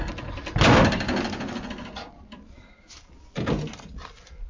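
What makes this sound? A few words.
truck body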